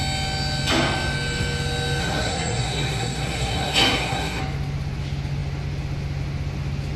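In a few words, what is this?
shop machinery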